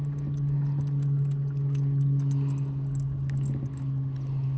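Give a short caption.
Steady low hum of a small motor, with scattered light clicks and rattles over it.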